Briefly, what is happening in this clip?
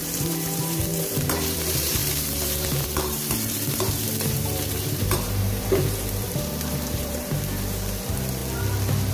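Chopped onions sizzling steadily in hot oil in a wok as they are sautéed and stirred.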